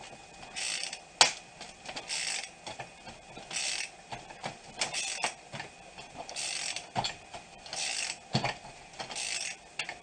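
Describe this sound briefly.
Ratchet wrench clicking in repeated strokes as its socket turns the forcing screw of a power steering pump pulley puller, drawing the pulley off the pump shaft, with small metal clinks of the tools.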